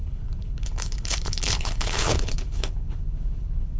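Trading-card pack wrapper being torn and crinkled open by hand: about two seconds of ripping and rustling, starting about a second in.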